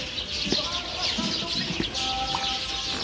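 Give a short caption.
Many aviary birds chirping over one another in a dense, continuous chorus of short high chirps, with occasional lower calls mixed in.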